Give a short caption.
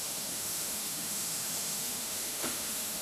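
Steady loud whir and hiss of a twin-head CNC router cutting guitar bodies from wood blanks.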